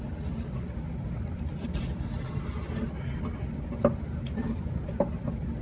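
Kitchen knife working on a wooden cutting board while a pike conger fillet's belly bones are trimmed: a faint scrape, then two sharp knocks about three and a half and four and a half seconds in. A steady low hum runs underneath.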